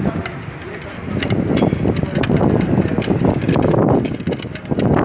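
Wind buffeting the microphone in an uneven rumble, with scattered clicks and knocks from hands and a screwdriver working on a plastic operator cover.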